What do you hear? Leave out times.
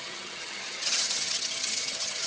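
Gray Shark vacuum running steadily with its brushroll on, sucking up a 'mermaid mix' mess-test spread of small debris. The debris rattles and crackles up the vacuum in repeated stretches, over a steady motor whine.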